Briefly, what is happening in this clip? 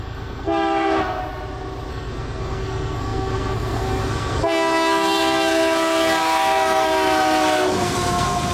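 Canadian Pacific diesel freight locomotive's horn sounding the grade-crossing signal: two long blasts, a short one and a final long one, a multi-note chord over the low rumble of the approaching locomotives.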